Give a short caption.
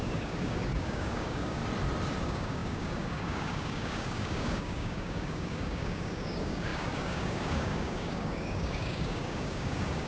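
A steady rushing noise like ocean surf and wind.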